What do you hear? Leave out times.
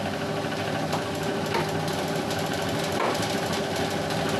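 A few sharp plastic clicks and knocks as hands fit parts back into a wall-mounted split air conditioner's indoor unit.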